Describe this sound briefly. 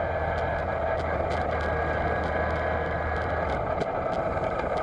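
Yamaha FJR1300's inline-four engine pulling away and accelerating.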